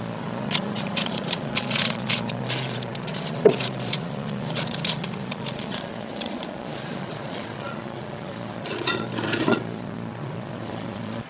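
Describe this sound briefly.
Parchment paper crinkling and rustling as it is pressed into a cast iron Dutch oven.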